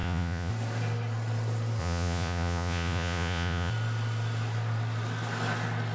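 Amplified electric guitars of a sound installation, sounding through loudspeakers as cords strung to them are pulled: a loud, steady low electric drone, with fainter higher tones coming and going above it.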